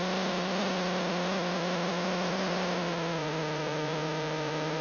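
Steady electrical buzz on one unchanging pitch over constant hiss, from a defective camcorder microphone; no clear engine sound comes through.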